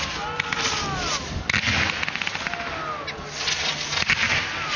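Aerial fireworks display: dense crackling and sharp pops from bursting crackle shells and a ground-fired effect, over a steady hiss. A few short tones that glide up and down run through it.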